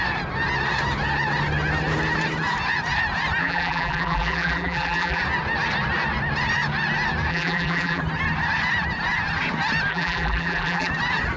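A large flock of snow geese calling, a continuous chorus of many overlapping honks.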